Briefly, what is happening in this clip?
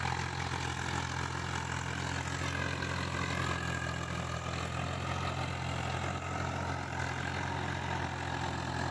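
Tractor diesel engine running steadily under load while pulling a tillage implement through a flooded paddy field.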